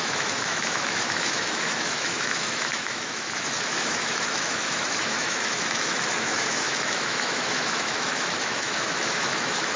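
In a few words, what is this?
rain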